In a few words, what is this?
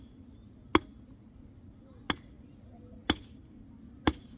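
mattock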